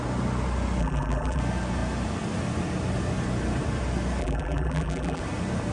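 Twin outboard motors on a fishing boat running steadily at speed, their low drone under a loud, even rush of wind and water.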